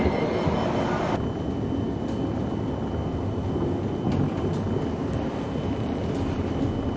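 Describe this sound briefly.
CAF Urbos 100 light-rail tram pulling into a stop and running close past.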